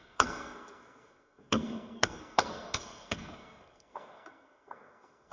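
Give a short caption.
A hand knocking the wooden 4x4 top rail down onto black aluminum balusters: about ten sharp knocks at uneven spacing, each with a short ringing tail.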